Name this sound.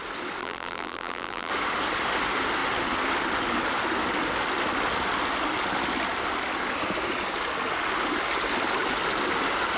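running water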